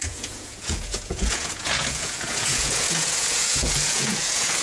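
Rustling and handling noise with scattered clicks and knocks, a stronger thump a little under four seconds in.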